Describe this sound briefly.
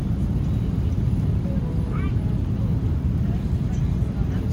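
Steady low rumble of cabin noise inside an Airbus A330 airliner on approach: engine and airflow noise heard through the fuselage, holding an even level throughout.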